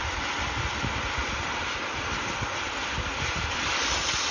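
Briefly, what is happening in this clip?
CNC plasma cutting table's torch cutting steel plate.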